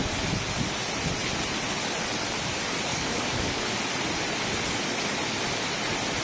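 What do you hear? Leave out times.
Heavy rain pouring steadily onto a paved road, with streams of water from roof drain spouts splashing onto the pavement. A low rumble swells up now and then.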